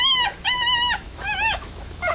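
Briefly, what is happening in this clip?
Three-day-old Rat Terrier–Chihuahua cross puppies squeaking and whimpering while they nurse.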